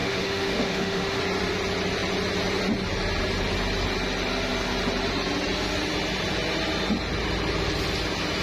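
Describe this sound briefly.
Concrete mixer truck and concrete pump machinery running steadily: a constant diesel engine and hydraulic drone.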